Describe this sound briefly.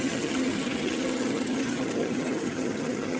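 Heljan model Class 14 diesel locomotive running along the track with a short freight train, giving a steady engine-like hum.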